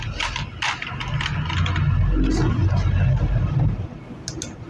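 Computer keyboard and mouse clicks picked up by the narrator's microphone: a few sharp clicks in the first second and several light ones near the end. A low rumble runs under them through the middle seconds.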